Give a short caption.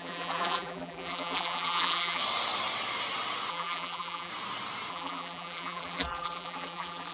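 Carpet-cleaning extraction machine's vacuum running steadily.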